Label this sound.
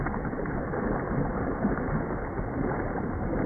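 hose spray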